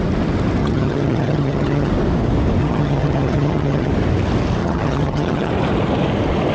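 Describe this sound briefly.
Sea surf washing over a shallow rocky reef, with wind buffeting the microphone: a steady rushing noise that swells a little now and then.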